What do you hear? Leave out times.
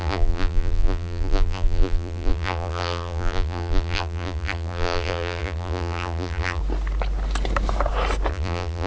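Close-up chewing and crunching on raw leafy vegetables with rice, with wet mouth sounds and small clicks, in a few louder crunchy stretches. A steady low hum runs underneath.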